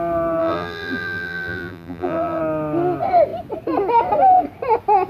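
A newborn lamb bleating back and forth with a man imitating its bleat: long, drawn-out calls, with a quickly wavering stretch in the middle.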